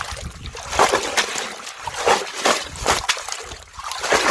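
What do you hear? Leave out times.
A woven bamboo basket full of crabs being dunked and shaken in shallow ditch water to rinse them.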